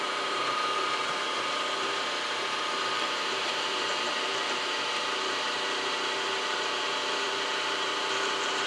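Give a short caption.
Benchtop milling machine's spindle motor running steadily with a whine while a drill is fed down into the part by hand on the quill.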